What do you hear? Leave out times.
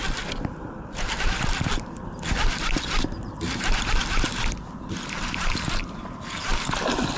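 Baitcasting reel cranked close to the microphone: a whirring hiss that comes and goes in uneven spells, with light knocks from the handle and hands.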